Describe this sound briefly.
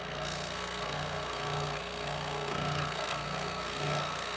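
Scroll saw running, its reciprocating blade cutting through the plastic tip of a ballpoint pen.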